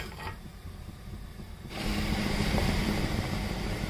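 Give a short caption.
Kitchen sounds of masala chai being made in a steel saucepan on a gas stove: scattered clinks and knocks of utensils and a pour of milk.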